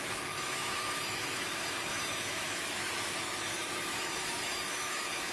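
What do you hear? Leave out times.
Sawmill saw cutting lengthwise through a log as the carriage feeds it: a steady sawing hiss over a constant machine hum.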